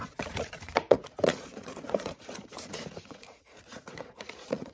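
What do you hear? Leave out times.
Cardboard and paper packaging being handled: a paper sleeve slid off a coiled power cable and the cable lifted out of its cardboard holder, with irregular scraping, rustling and small knocks.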